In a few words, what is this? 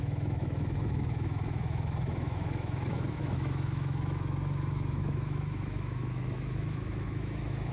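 motorcycle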